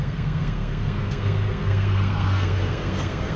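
Road traffic: a motor vehicle's engine running close by, a steady low drone.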